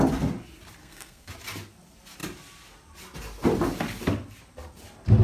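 Cardboard box and packaging handled during an unboxing: three bursts of scraping and rustling, with knocks.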